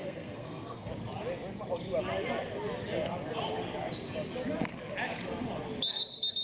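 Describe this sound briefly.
Players' voices calling and chattering in a large indoor sports hall.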